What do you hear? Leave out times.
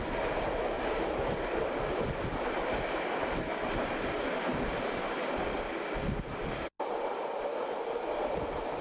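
Passenger train running along the track.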